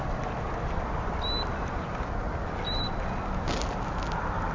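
Steady wind noise on an outdoor microphone, with a short, high chirp repeating about every one and a half seconds and a couple of faint clicks in the second half.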